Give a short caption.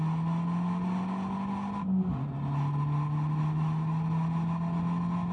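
Abarth 500C Esseesse's turbocharged 1.4-litre four-cylinder engine under full-throttle acceleration, heard from inside the cabin. The engine note climbs steadily through the revs in each gear.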